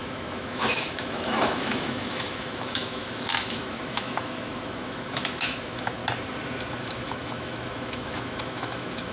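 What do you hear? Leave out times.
Sharp plastic clicks and snaps from the bottom case of an HP 245 G8 laptop as its edge is worked along the seam with a plastic card and fingers, the case clips catching and releasing at irregular intervals.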